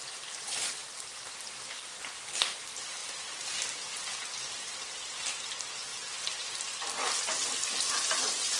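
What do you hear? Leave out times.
Chopped onions and green chillies sizzling in hot oil in a black pot, stirred with a wooden spatula that knocks and scrapes against the pot.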